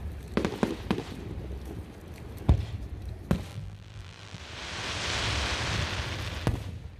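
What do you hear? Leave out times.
Aerial firework shells bursting overhead in a series of sharp bangs.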